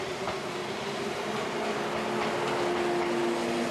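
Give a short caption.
A 485-series electric express train running past at close range.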